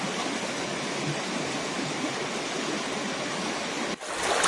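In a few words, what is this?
stream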